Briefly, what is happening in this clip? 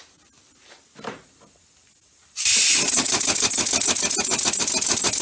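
Home-built multi-cylinder compressed-air engine with eccentric drive running fast on compressed air: a rapid, even clatter of valves and exhaust puffs over a hiss of escaping air.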